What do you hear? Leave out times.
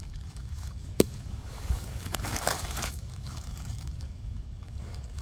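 Dry fallen leaves crackling and rustling as a gloved hand rummages through leaf litter to pick chanterelle mushrooms.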